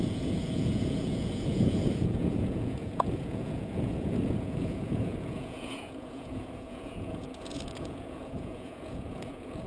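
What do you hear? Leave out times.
Wind buffeting a chest-mounted GoPro's microphone on a moving bicycle, with the rumble of tyres on asphalt.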